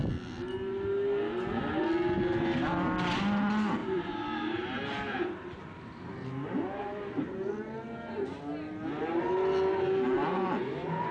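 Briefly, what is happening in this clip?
A herd of cattle mooing and bawling, many calls overlapping almost without a break.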